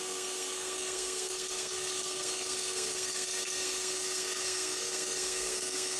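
Aluminium pot blank spinning on a metal-spinning lathe, the machine running with a steady hum while a cutting tool shaves metal from the spinning part. A high, hissing scrape from the cut grows louder about a second in.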